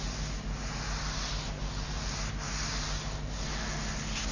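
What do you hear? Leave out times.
A cloth rubbing back and forth across a chalkboard, wiping off chalk: a run of soft, repeated swishes.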